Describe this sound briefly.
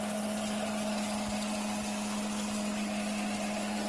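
Vision SBL-013 Jiyo+ 850 W blender motor running steadily at speed with a constant hum, grinding hard dried turmeric into powder in its stainless steel jar.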